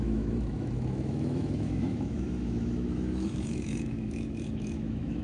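Several sport motorcycles running and revving as they ride off in a group, their engine notes rising and falling.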